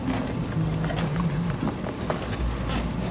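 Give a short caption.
Leather lace being drawn through the lace holes of a Rawlings baseball glove with a lacing needle.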